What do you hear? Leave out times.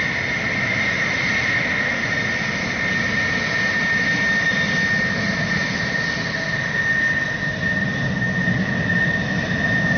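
F-16 Fighting Falcon jet engine running at taxi power: a steady high whine over a broad, even rush of engine noise.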